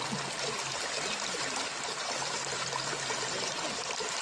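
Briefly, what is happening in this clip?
Small waterfall: a thin stream of water falling down a rock face and running over a rock slab, a steady trickle and splash.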